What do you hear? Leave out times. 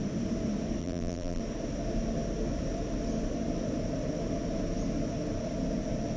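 Crickets trilling steadily in several high, unbroken tones over a constant low rumble.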